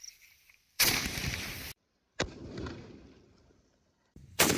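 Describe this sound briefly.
Big sky-shot firework exploding beneath a heavy stone.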